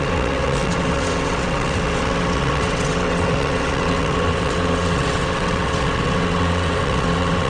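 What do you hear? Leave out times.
Small single-cylinder petrol engine of a concrete vibrating screed running steadily, with light scraping and clinking from shovels working the wet concrete mix.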